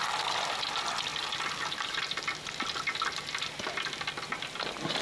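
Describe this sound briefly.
Chicken pieces deep-frying in hot oil.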